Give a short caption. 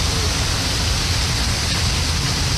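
Steady rushing hiss of a pond's spray fountain splashing water, even and unchanging.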